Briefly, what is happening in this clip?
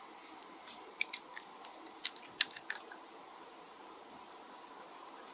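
Small metal bolts clicking and clinking against the bearing retainer and cast iron transmission case as they are fitted by hand. It is a scatter of sharp single clicks.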